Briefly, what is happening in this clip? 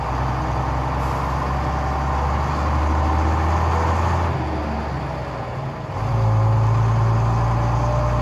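Gardner 6LXB six-cylinder diesel of a Bristol VRT double-decker bus, heard from inside the bus, pulling loudly at steady revs.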